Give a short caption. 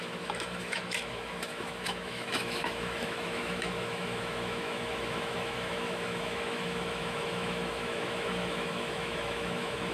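Steady machine hum, like a running fan, under scattered small clicks and scrapes of hands working thin wire twist-ties free from a plastic diecast toy car and its box insert.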